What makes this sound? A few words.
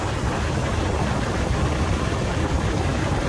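car engine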